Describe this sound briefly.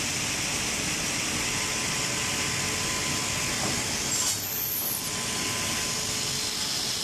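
Automatic wood drilling and cutting machine running in auto mode.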